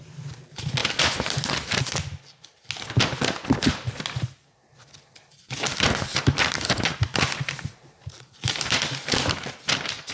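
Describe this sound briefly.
Pages of a thick paperback textbook being flipped and turned fast by hand.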